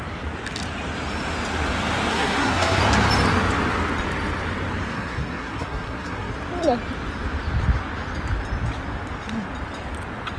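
Street traffic: a car's road noise swells to a peak about three seconds in as it drives past, then fades.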